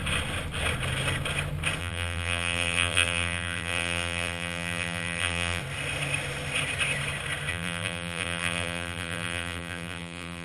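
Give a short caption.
Lifted 2007 Chevy Avalanche's V8 running steadily through a Flowmaster exhaust as the truck drives on sand, heard from a camera on the hood.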